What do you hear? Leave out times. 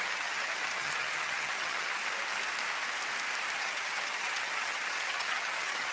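Audience applauding.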